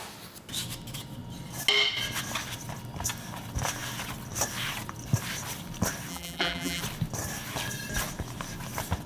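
Yeast dough being kneaded by hand in a stainless steel mixing bowl: irregular soft squishes, rubs and light knocks against the metal. About two seconds in, a sharper knock sets the bowl ringing briefly.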